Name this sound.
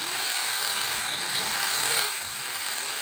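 power drill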